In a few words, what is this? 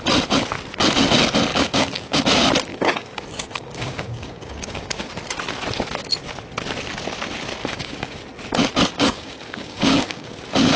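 fabric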